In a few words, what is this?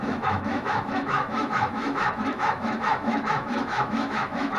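hand saw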